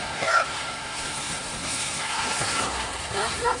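Flames from a molotov cocktail burning on a floor, with a rushing hiss that swells and fades in the middle, amid brief shouted voices at the start and end.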